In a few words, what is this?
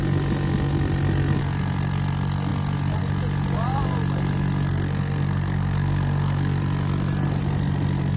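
buggy engine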